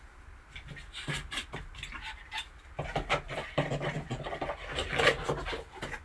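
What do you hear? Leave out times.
A cardboard trading-card box being handled with gloved hands: the lid sliding and the box scraping and knocking on the table, with light rustling.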